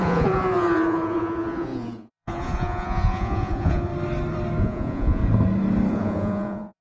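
High-performance sports car engines running at speed past a racetrack edge, their pitch falling as the cars go by and ease off. The sound cuts off sharply twice, about two and six and a half seconds in, and each time another car's engine picks up.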